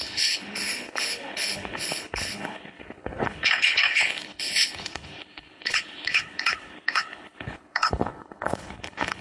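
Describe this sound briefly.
Hand tools working wood.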